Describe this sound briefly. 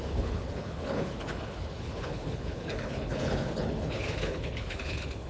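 Autorack freight cars rolling slowly past close by: a steady low rumble of steel wheels on rail that swells and eases as each car goes by, with occasional knocks and clanks.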